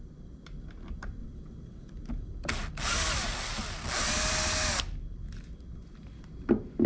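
Cordless drill/driver backing out the T20 bolts that hold the air filter cover on a Ryobi two-stroke string trimmer: a short blip of the motor, then two runs of about a second each, the second ending about five seconds in. Two or three knocks follow about seven seconds in.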